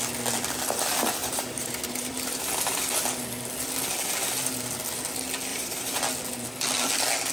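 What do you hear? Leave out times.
Shark upright vacuum cleaner running over carpet, sucking up scattered grit, glitter and small crumbly bits that rattle and crackle up through the head and hose. The motor's steady hum runs under the uneven clatter of debris, which swells and thins as the head passes over thicker and thinner patches.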